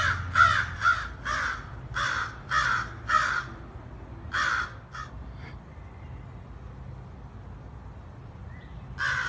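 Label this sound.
crow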